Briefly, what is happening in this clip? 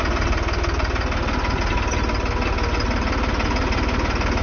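New Holland 3630 tractor's three-cylinder diesel engine running steadily at an even speed.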